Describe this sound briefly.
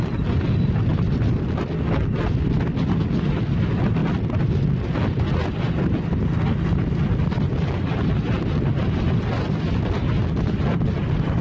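Steady wind buffeting the microphone over the low rumble of a vehicle travelling at speed.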